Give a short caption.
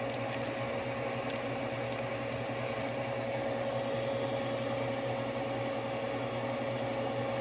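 Incubator fan running with a steady hum and one constant mid-pitched tone.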